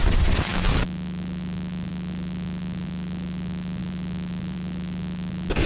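Analog video static used as a glitch effect: a loud burst of hissing static, then a steady low electrical hum for about five seconds, then another burst of static near the end.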